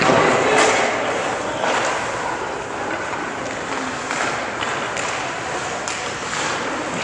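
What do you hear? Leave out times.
Hockey skate blades scraping on rink ice.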